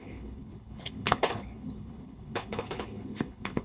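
Stiff baseball cards flipped by hand through a stack, each card slid off and tucked behind the others, making faint papery clicks and rustles. There is a cluster about a second in and a run of them near the end.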